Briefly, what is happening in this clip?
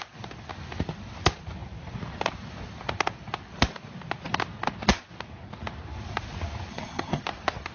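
Aerial fireworks display.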